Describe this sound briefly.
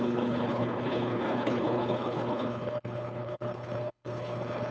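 Jet JMD18 mill-drill running and drilling holes through quarter-inch steel plate: a steady motor hum with cutting noise on top that comes in suddenly and has a few brief breaks.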